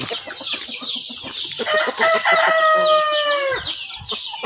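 A rooster crows once near the middle, a single long call of about two seconds that drops at the end. Throughout, a flock of chicks keeps up a constant high peeping.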